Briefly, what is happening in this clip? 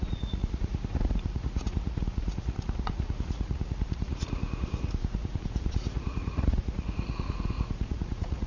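A felt-tip marker squeaking on a wooden stick in several short strokes, over a steady low hum.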